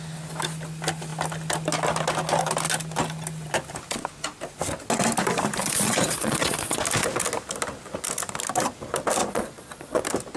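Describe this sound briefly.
Plastic Lego bricks clicking and clattering as the model is handled by hand and parts of it are lifted off.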